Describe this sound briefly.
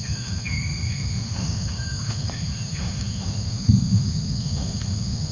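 Steady high-pitched drone of insects, two even tones held without a break, with short chirps scattered through it and a few brief clicks.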